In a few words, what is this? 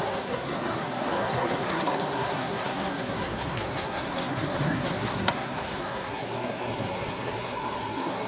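pressure washer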